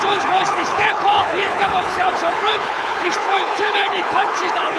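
Boxing arena crowd shouting and cheering: many voices overlapping at once, holding steady throughout.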